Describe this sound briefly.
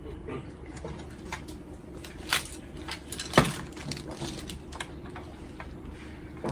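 Plastic clicks and knocks from a Zebra ZC100/300 card printer's feeder assembly as it is handled and turned over, with a few sharp taps.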